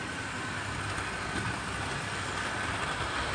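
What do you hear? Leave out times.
OO-gauge model trains running on sectional track: a steady rumble of wheels on the rails with a faint, even motor whine, as the Hornby Railroad Midland Compound 4-4-0 passes hauling its coaches.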